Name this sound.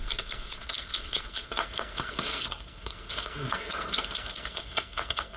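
ink blending tool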